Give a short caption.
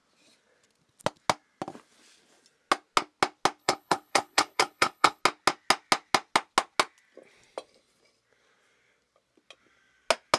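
Maul striking the handle of a carving gouge, hollowing the bowl of a wooden kuksa cup.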